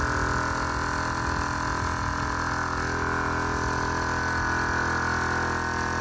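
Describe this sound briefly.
Small electric piston air compressor running steadily, feeding a paint spray gun.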